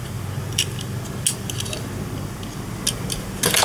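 Light clicks of a die-cast toy car's hinged hatch being worked by hand, sparse at first. Near the end comes a quick run of clicks and clatter as the small cars are handled against the plastic storage case.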